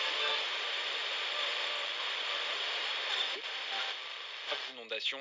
Kabul, Tahimani, 8th street, FM radio frequency searching...